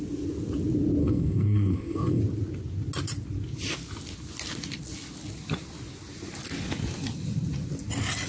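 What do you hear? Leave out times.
A man chewing a mouthful of pulled pork.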